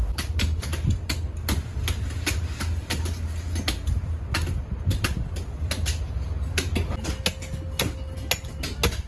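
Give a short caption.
A low rumble.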